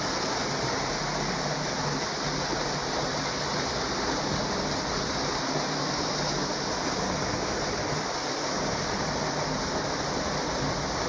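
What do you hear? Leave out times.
Underground waterfall pouring down a limestone cave passage.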